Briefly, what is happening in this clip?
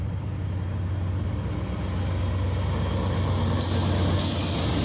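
Norfolk Southern freight train's diesel locomotives passing close at low speed.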